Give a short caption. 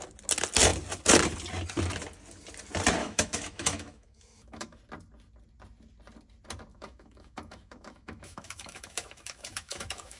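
Nut driver turning the screw of a worm-gear hose clamp on foil flexible dryer duct: a run of quick clicks as the clamp tightens.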